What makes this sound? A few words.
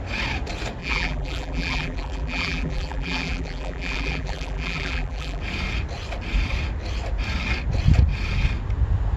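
file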